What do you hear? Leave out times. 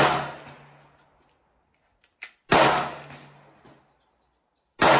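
Gunshots on a shooting range.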